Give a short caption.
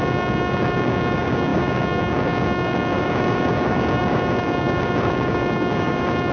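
Parrot Disco fixed-wing drone's electric motor and rear pusher propeller running at high throttle, heard from on board: a steady whine whose pitch barely changes, over a constant noisy hiss.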